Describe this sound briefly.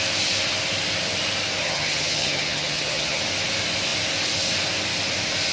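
Gravity-feed paint spray gun hissing steadily as compressed air atomises the paint, with a low steady hum beneath.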